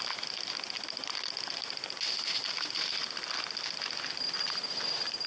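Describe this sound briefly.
Insects trilling steadily at a high pitch in a fast, even pulse, with scattered light clicks over it.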